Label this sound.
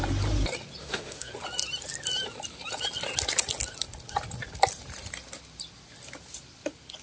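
toy motor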